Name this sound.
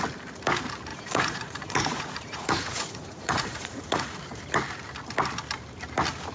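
machete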